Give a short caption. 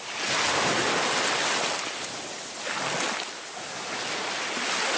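Sea waves breaking against and washing over rocks.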